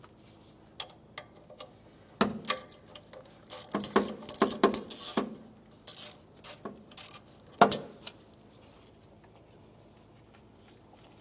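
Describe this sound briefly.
Ratchet wrench with an 11 mm (7/16 in) socket clicking in runs of rapid clicks as it backs out the fuel-rail mounting bolts.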